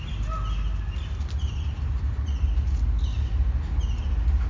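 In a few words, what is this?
bird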